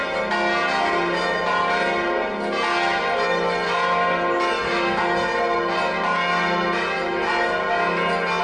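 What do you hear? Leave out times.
Five large electrically swung church bells, cast by De Poli in 2010 and tuned F, G, A, B-flat and C, ringing together in a festive 'distesa', the call to Sunday Mass. Their strokes overlap in a continuous, rolling peal with long ringing tones.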